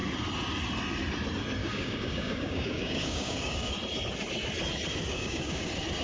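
Helicopter running, a steady, loud rumble of turbine engine and rotor with a hiss of rushing air over it.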